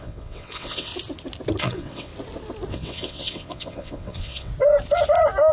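Chickens clucking softly, then a rooster crows near the end: a few short notes leading into one long held note.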